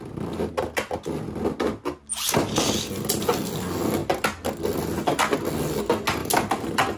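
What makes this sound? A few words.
spinning tops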